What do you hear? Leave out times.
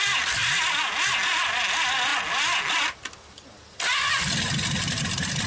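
1956 Packard 374 V8 engine being cranked by its starter in a first start attempt on an engine that had been stuck for years.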